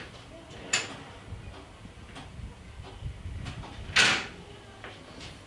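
Handling noises at a control panel: a sharp click a little after half a second in and a louder short knock about four seconds in, with smaller clicks between, over a low rumble.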